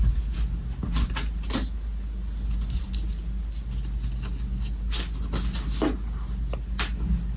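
Soft, scattered rustles of tissue paper and fabric as a folded sweatshirt and a cloth tote bag are set down and smoothed onto sheets of tissue paper while packing an order, over a low steady background hum.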